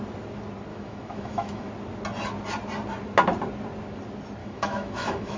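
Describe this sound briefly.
A metal spatula scrapes and clinks on a griddle as cooked pancakes are slid off and lifted onto a plate. There are a few separate scrapes and clicks.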